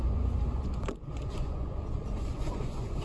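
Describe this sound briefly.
Cabin noise aboard a double-decker bus under way: a low engine rumble with a steady hum that shifts in pitch now and then, and light creaks and rattles from the body.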